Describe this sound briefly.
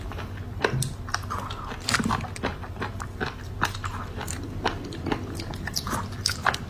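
Close-up eating of raw mud snails: many irregular, sharp crunches and clicks as the thin shells are bitten, with wet chewing between them.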